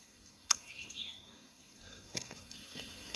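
A few sharp clicks, the loudest right at the start and another about half a second in, as the motorcycle's ignition key and switches are worked, with faint bird chirps about a second in.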